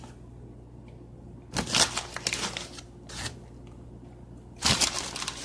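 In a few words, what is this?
plastic bag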